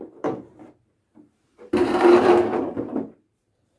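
Clear plastic packaging crinkling and rustling loudly for about a second and a half as it is handled and pushed aside, after a few small clicks in the first second.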